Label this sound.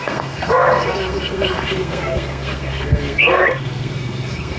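dog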